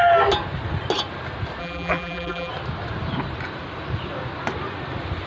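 The end of a rooster's crow, a loud drawn-out call that stops about half a second in. After it, quiet with a few faint clicks.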